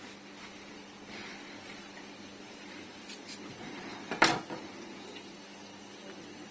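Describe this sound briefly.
Kitchen handling noises as puff pastry is rolled up around an apple filling.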